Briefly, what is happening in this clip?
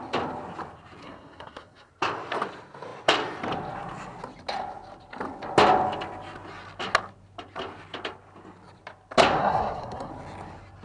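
Skateboard riding a mini ramp: wheels rolling over the ramp surface, broken by many sharp clacks and thuds as the board hits the ramp and the metal coping on drop-ins and tricks.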